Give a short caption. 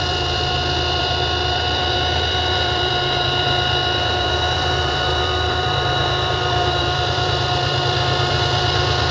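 GE diesel locomotives at the head of a loaded coal train approaching, their engines rumbling under a steady, high-pitched, many-toned whine that slowly grows louder as they near.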